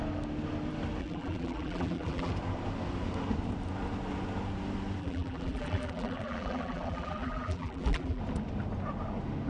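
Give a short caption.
2015 Scion FR-S's 2.0-litre flat-four engine pulling hard on track. Its pitch climbs slowly between sudden drops at gear changes.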